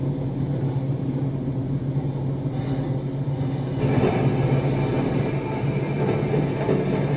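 Vertical bandsaw running with its blade cutting through bent metal tubing. The cut gets louder and harsher from about three and a half seconds in until near the end.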